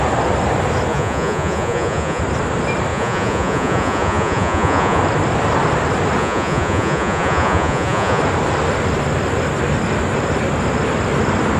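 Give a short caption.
Loaded coal hopper cars of a long freight train rolling steadily over a stone-arch bridge, heard at a distance as a continuous rumble of wheels on rail.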